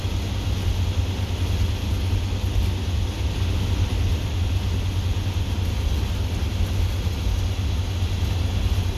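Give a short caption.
Straight-piped International DT466E inline-six turbodiesel running steadily under way at cruising speed, a loud, deep exhaust drone heard from inside the bus cab.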